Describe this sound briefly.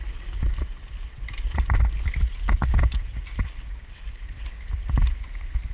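Wind rumbling on the microphone of a camera riding along on a bicycle, over steady tyre noise.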